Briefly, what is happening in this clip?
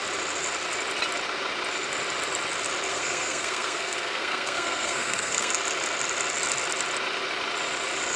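Milling machine running steadily as a custom V-shaped end mill takes a light pass cutting a V slot along a 1144 steel bar, a steady mechanical hum with intermittent high-pitched cutting noise.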